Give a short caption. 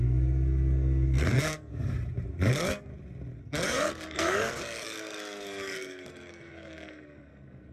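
BMW E92 M3's V8 running through a Remus exhaust with a custom X-pipe and no resonators. It is freshly started and holding a high idle.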